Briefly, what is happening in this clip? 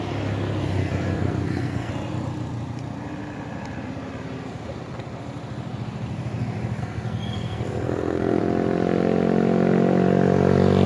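Motor vehicles passing on the road, engines running.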